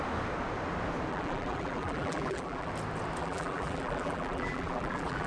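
Water running hard from an outdoor tap, spraying and splashing around a bunch of water balloons that fill on the spout; a steady rushing hiss.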